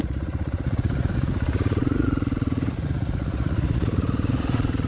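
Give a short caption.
KTM 500 EXC enduro motorcycle's single-cylinder four-stroke engine running under load off-road, the revs rising and falling with the throttle.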